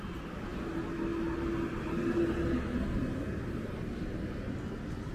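Street traffic: a motor vehicle's engine rumbling steadily as it goes by, loudest about two seconds in.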